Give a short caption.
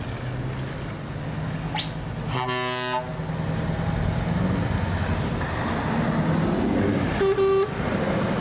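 Heavy trucks driving past on a wet road, their diesel engines running over tyre spray.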